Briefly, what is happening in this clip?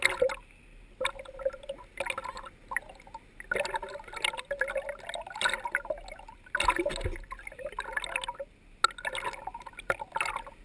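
Small waves sloshing and gurgling around a camera sitting at the water's surface, in uneven splashes with short quieter gaps.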